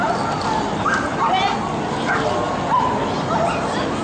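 Dogs barking and yipping in short, scattered calls over a murmur of voices.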